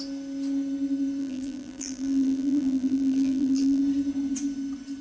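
A single steady low tone held throughout, with a fainter tone an octave above it and a few faint ticks.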